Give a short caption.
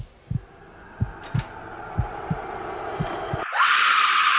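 Horror film soundtrack.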